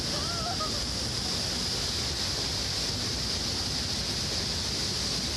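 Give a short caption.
Bridal Veil Falls pounding onto the deck just below, a steady, very loud rush of water with heavy spray and wind buffeting the microphone.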